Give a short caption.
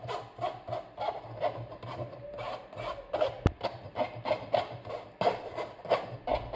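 Metal spoon scraping and pressing thick apricot purée through a stainless-steel mesh sieve in quick, repeated rasping strokes, metal rubbing on the wire mesh.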